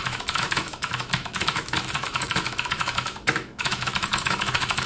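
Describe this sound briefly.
Fast typing on a XENICS Stormchaser tenkeyless mechanical keyboard with clicky Cherry MX Blue switches: a dense, continuous run of sharp key clicks.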